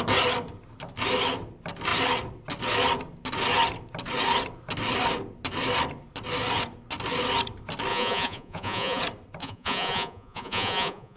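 Round chainsaw file rasping across a saw-chain cutter in steady, even strokes, about three every two seconds, each with a faint metallic ring from the chain. The strokes are filing out the tooth's gullet with downward pressure to reshape a damaged cutter.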